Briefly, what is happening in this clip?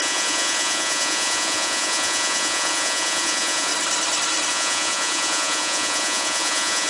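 Graco Magnum ProX9 electric airless paint sprayer running steadily, its piston pump making an even mechanical hum with a steady high whine.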